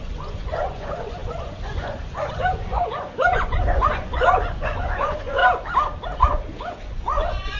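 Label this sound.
dog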